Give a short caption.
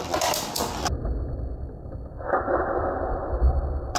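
Two Beyblade spinning tops whirring and scraping across a plastic stadium floor, with sharp clacks as they strike each other or the wall.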